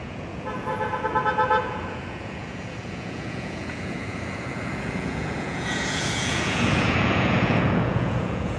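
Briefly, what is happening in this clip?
Elevated subway train, an R142, approaching on steel track.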